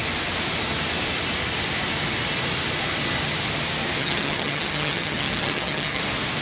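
Steady rush of water churning and splashing into a koi pond, an even hiss with no separate splashes.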